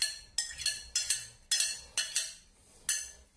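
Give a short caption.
A metal spoon knocking and scraping against a glass mixing bowl, about a dozen sharp clinks in quick succession, as the egg, potato and cabbage mixture is scraped out into the frying pan.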